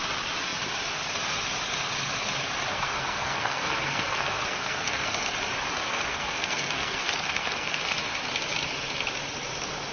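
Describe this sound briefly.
Model trains running on the layout's track loops.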